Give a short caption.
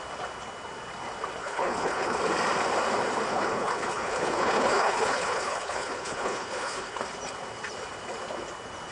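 Water sloshing and splashing as elephants wade and bathe in a pool.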